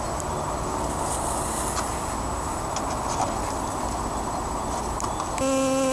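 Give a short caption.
Honeybees humming around an open hive, with a few faint clicks as the frames are handled.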